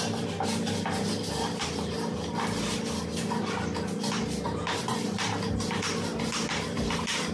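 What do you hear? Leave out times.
An IKEA Lack table leg being screwed in by hand, giving quiet small clicks as the leg turns on its screw against the tabletop.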